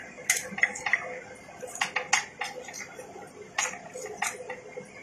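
Fresh green vegetables being snapped by hand over a steel plate: about a dozen sharp, crisp snaps at an uneven pace, bunched most closely about two seconds in.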